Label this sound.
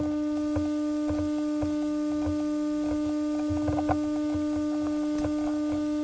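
electrical hum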